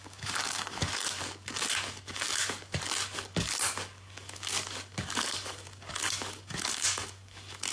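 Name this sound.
slime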